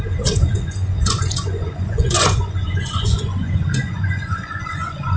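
Clicks and knocks from the opened 32-inch LED TV's metal chassis and panel as it is lifted and turned over by hand, about five of them, the loudest about two and a half seconds in, over a steady low hum.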